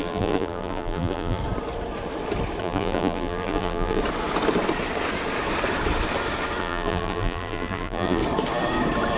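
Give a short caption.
Arctic Leopard electric e-bike's motor whining while riding off road, its pitch rising and falling with speed, over a steady rumble from the ride.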